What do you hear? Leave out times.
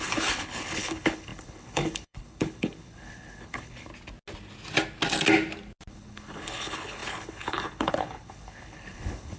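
Paper crinkling and rustling as a handmade paper blind bag is handled and opened.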